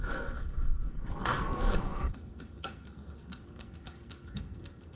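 Plastic roof-rack roller end piece handled and pressed onto the bars, with a rub about one and a half seconds in. Then a hand screwdriver clicks lightly and irregularly, several times a second, as it turns the screw at the joint.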